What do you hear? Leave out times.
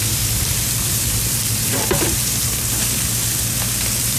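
Steaks sizzling on a hot Blackstone flat-top griddle, a steady hiss of frying.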